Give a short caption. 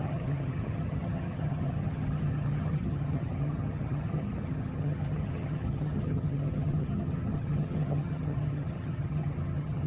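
Steady low engine rumble with a faint hum, mixed with wind on the microphone.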